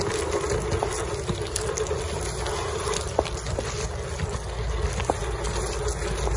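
Small electric RC rock crawler driving over loose gravel: a steady crackle and crunch of stones under its tyres with a steady motor whine, and a few sharp clicks of pebbles.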